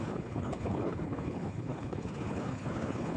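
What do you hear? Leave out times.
Motorcycle riding along an unpaved dirt road: engine running with steady, rough road noise.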